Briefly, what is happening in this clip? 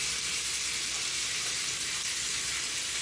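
Turkey wing pieces sizzling steadily as they pan-fry in hot olive oil in a cast-iron skillet.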